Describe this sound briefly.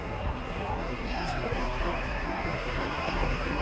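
A city bus passing close by in street traffic.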